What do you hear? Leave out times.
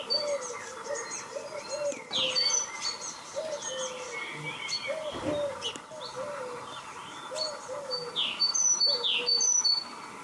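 Several birds singing outdoors: quick high chirps and whistles over a lower call repeated again and again.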